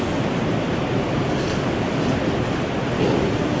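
Steady, even hiss of background room noise with no distinct event.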